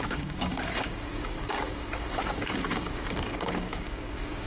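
Scattered knocks and clatters of trash being shifted in a dumpster, about one a second, over a steady low hum.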